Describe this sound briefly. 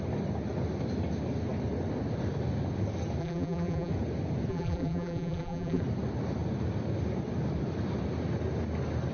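Freight train cars rolling past close by: a loud, steady rumble of steel wheels on rail that does not let up.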